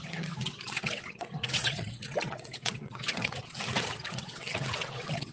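Water trickling and splashing, with scattered small knocks, as a wet fishing net is handled over the side of a small boat. A low steady hum runs underneath.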